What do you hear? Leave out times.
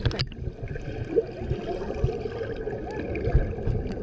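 Muffled underwater water noise picked up by a camera held just below the surface: churning and bubbling water with scattered sharp clicks and knocks.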